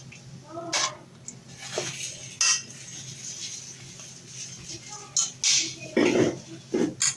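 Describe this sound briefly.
A metal spoon clinking and scraping against a stainless steel pot while stirring and spooning tomato sauce over meat, in irregular sharp knocks and scrapes.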